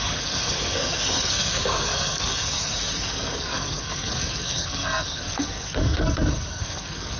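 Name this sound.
frying food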